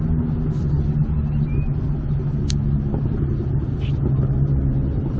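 Steady low rumble with a constant hum, like a motor running, and one brief tick near the middle.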